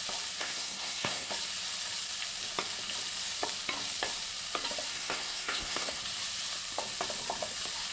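Sliced shallots and chillies sizzling in coconut oil in a nonstick wok, stirred with a wooden spatula that scrapes and clicks against the pan many times at an irregular pace. The shallots are being sautéed until they wilt. The sound drops out briefly near the end.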